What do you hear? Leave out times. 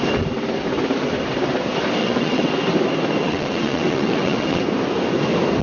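Helicopter running overhead: a loud, steady rotor and engine rumble with a thin, steady high whine above it.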